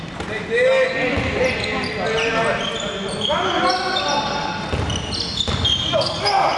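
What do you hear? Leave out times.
Handball game sounds in a large, echoing sports hall: a handball bouncing on the wooden court, players' indistinct shouts and calls, and short high squeaks of sports shoes on the floor.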